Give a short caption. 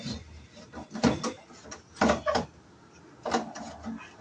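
Screwdriver working out the cover screws of a breaker panel, giving runs of quick sharp clicks in several spells with short pauses between.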